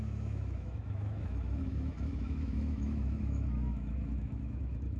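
A modified rally car's engine running steadily at low revs, loud and close.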